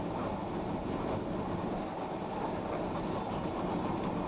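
Tornado winds rushing over a storm-chase vehicle, heard from inside it: a loud, steady, rumbling din with no let-up.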